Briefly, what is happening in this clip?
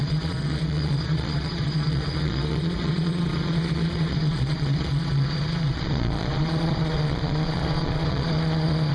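DJI F450 quadcopter's four brushless motors and propellers running steadily, heard from the camera mounted on the craft; the pitch wavers slightly as the motors change speed.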